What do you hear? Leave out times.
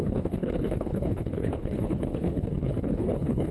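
Wind buffeting the camera's microphone: a loud, steady, low rumble with no break.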